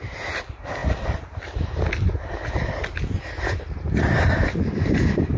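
Footsteps at a steady walking pace, with wind rumbling on the phone's microphone.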